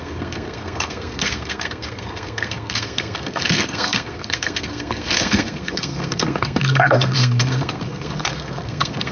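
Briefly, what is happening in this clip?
Long-haired Chihuahuas moving about and licking close to the microphone in a wire pen make a run of irregular clicks, scratches and rustles.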